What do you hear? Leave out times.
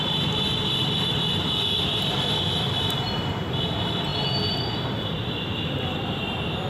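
Steady background hum with a high-pitched whine running through it, from an unseen machine or from traffic. Knitting-needle clicks are not clearly heard.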